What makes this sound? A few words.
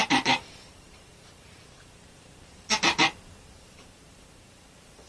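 goat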